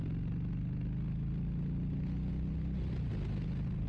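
Harley-Davidson Sport Glide's Milwaukee-Eight 107 V-twin pulling hard under acceleration, its exhaust note rising slowly in pitch, over wind noise from riding at speed.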